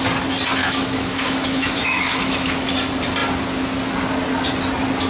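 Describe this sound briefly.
Restaurant kitchen clatter: steel utensils and dishes clinking and scraping in quick scattered strokes, with food sizzling and a steady machine hum underneath.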